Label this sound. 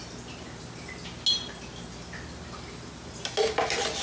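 spoon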